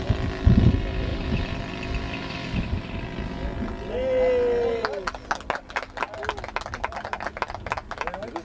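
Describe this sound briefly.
Indistinct voices of people talking, with a faint, steady high-pitched engine whine from a radio-controlled model plane flying in to land.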